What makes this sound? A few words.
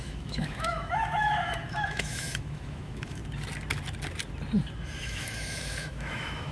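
rooster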